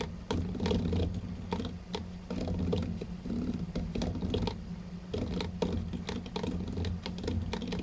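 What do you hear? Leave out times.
Computer keyboard typing in irregular runs of quick keystrokes, with a faint steady low hum underneath.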